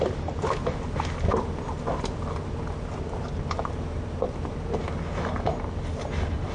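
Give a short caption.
A bloodhound getting at donuts on a kitchen counter and eating them: irregular clicks, knocks and small chewing noises.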